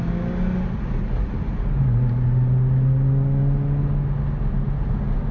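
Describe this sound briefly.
Holden VU ute's V6 engine, fitted with high-ratio roller rockers, heard from inside the cabin while driving. It runs steadily at cruise.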